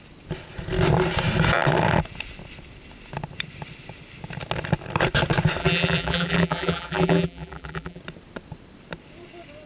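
Wrapping paper being torn and crumpled off a gift, in two loud bursts of crackling and ripping, the second one longer.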